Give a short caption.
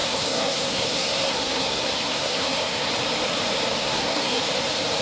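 Military jet engines running on an airfield: a loud, steady jet rush.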